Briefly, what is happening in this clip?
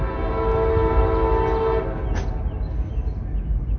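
Freight locomotive air horn sounding two long blasts as a CSX local train approaches.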